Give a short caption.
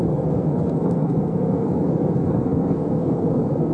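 Steady cabin noise inside an Airbus A321 airliner in flight: engine and airflow noise as an even low rumble that does not change.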